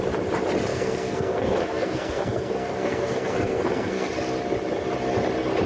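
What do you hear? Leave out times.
Boat engine running steadily while the boat is underway, with wind buffeting the microphone and water washing past.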